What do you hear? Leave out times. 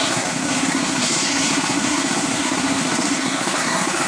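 Portable twin-tank air compressor running steadily, its piston pump chugging with a fast pulsing beat as it pumps air through a hose to charge an air cannon.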